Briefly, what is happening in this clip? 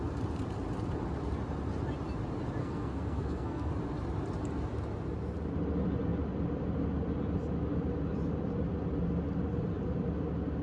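Steady roar of an Airbus A319's jet engines and rushing air heard inside the cabin, with a faint steady hum.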